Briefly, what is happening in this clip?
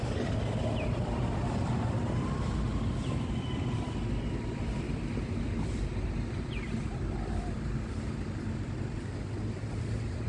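Steady rumble of road traffic.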